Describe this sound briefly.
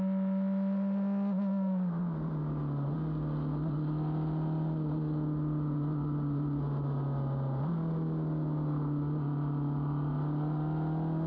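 Onboard sound of an F4 race car's engine at speed, its pitch rising and falling through the corners of a lap. Sudden shifts in pitch mark gear changes.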